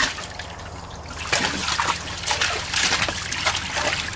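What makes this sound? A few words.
water splashing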